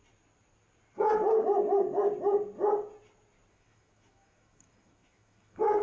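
A dog barking in a quick run of about seven short barks over two seconds, then one more bark near the end, during a rough courtship tussle between two dogs.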